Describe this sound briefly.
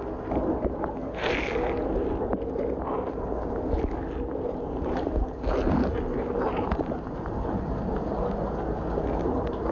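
KitchenAid KDTM604 dishwasher mid-wash, heard from inside the tub: water from the spray arms and jets pounds steadily on the racks and the camera, with the wash pump humming underneath. Louder splashes strike now and then as the jets sweep past.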